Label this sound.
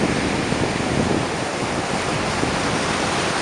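ocean waves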